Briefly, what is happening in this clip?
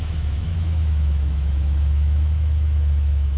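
Nissan Y62 Patrol's 5.6-litre petrol V8 running through a Redback Extreme Duty 3-inch stainless cat-back exhaust with the oval muffler, the quietest of the range's three muffler options, which gives a subtle V8 note at the tailpipe.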